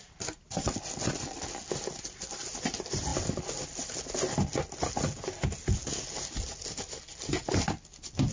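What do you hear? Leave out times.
Plastic bag crinkling and rustling as a cardboard box is handled and opened, with scattered small clicks and taps.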